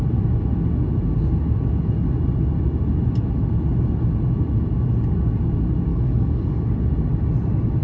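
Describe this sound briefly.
Steady cabin roar inside a Boeing 737 MAX 8 during its descent on approach with the flaps extended: airflow rumble and its CFM LEAP-1B engines running, with a few faint steady tones above the rumble.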